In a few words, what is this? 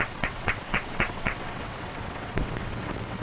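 film soundtrack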